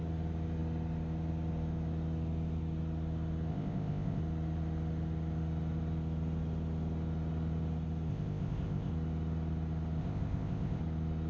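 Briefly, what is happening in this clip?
Cessna 172S's four-cylinder Lycoming IO-360 engine and propeller droning steadily in flight, heard from inside the cabin, holding an even pitch throughout.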